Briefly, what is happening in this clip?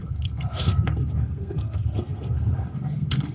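Close-up eating sounds: fingers mixing rice and rajma gravy on a steel plate, with chewing and crunchy bites, heard as many short sharp clicks and smacks.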